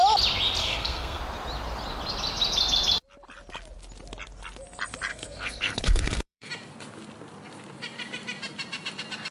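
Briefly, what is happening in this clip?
A string of different animal calls, one after another with short silent gaps.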